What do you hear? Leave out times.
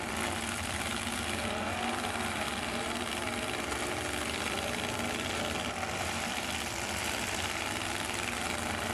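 Several pickup truck engines running and revving at once, their pitch rising and falling continuously as the trucks ram and push each other, with a few brief knocks.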